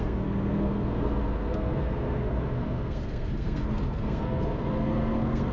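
Audi TT RS turbocharged 2.5-litre inline five-cylinder engine pulling hard under acceleration, heard from inside the cabin over a low rumble. Its pitch rises slowly as the car gains speed.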